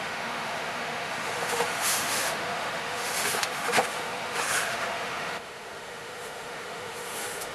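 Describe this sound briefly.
Handling noise of rubber toy frogs being moved by hand over a wooden shelf: scattered rubs, rustles and light taps against a steady hiss.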